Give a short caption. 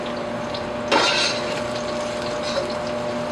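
Sliced garlic frying in olive oil in a stainless steel sauté pan, a steady sizzle while it browns toward golden, with a few louder crackling flare-ups as the slices are moved about.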